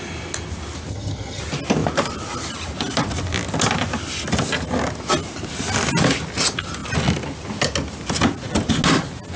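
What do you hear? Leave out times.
A knife prying apart the plastic retaining tabs of an LED TV's backlight frame: irregular sharp plastic clicks and snaps.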